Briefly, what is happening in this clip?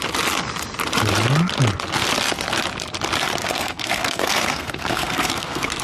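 Plastic wrapper of a large biscuit packet crinkling and crackling as it is handled and pulled open.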